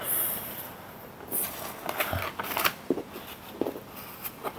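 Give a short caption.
A sheet of origami paper being folded and creased by hand on a wooden table: faint scattered rustles and crinkles.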